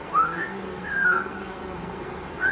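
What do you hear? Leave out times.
Young African grey parrot whistling: three short whistles that rise and fall in pitch.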